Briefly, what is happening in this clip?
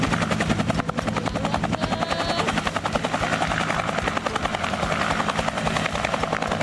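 Helicopter running: a steady low drone under the rapid, even chop of its rotor blades.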